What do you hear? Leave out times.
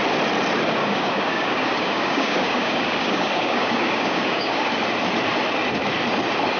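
Two EMD diesel-electric locomotives, a G12 leading a G22-CU, approach and pass with a low steady engine drone, growing louder as they near.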